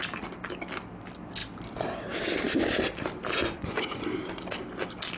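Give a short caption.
Close-miked eating sounds from a person eating spicy bibimbap: chewing and mouth smacks with many short wet clicks.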